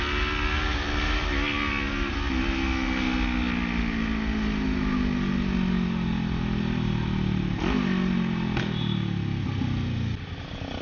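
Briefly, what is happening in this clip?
Kawasaki Ninja motorcycle engine heard from the rider's seat, with wind rushing over the microphone. The engine note climbs as the bike accelerates, dips briefly a few times as it shifts.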